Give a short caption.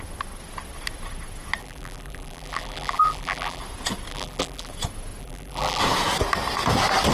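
Scattered clicks and gritty scrapes, like footsteps and handling in a brick bunker.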